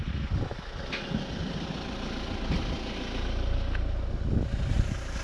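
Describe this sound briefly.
Low, uneven rumble of a vehicle on the move.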